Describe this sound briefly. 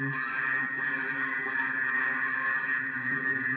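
Electroacoustic sound poetry: a voice layered on itself through a tape-loop machine and a reverberation chamber into a dense, steady drone of many held pitches.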